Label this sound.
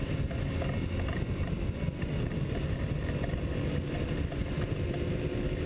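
motorcycle engine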